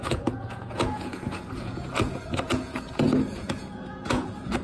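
Plastic Puppet Cube 2 twisty puzzle being turned by hand: sharp, irregular clicks and clacks of its layers snapping round, about ten in all, some in quick pairs.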